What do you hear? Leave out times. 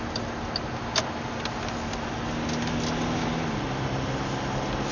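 VW Amarok's diesel engine and road noise heard from inside the cab while it pulls along in manual mode of its eight-speed automatic.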